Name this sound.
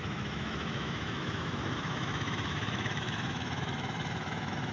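road traffic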